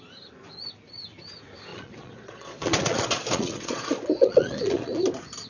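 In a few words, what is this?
pigeon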